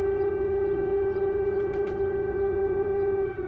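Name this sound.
air-raid siren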